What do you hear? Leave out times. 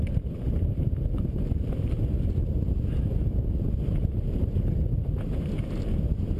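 Wind buffeting the microphone of a camera on a mountain bike descending a rough forest trail at speed, over a steady rumble of tyres on dirt and rock, with scattered rattles and knocks from the bike.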